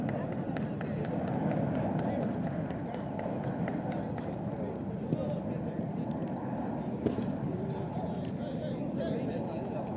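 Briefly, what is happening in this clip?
Referee's whistle.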